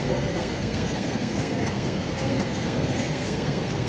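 Steady background noise, a low rumbling hiss with a few faint ticks, and no speech.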